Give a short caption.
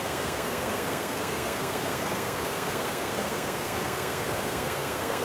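Rocky mountain river rushing over boulders in white-water rapids: a steady, loud rush of water.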